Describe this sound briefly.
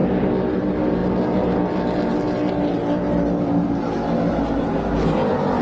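Racing powerboat engines running at speed offshore, a steady engine drone that holds one pitch throughout.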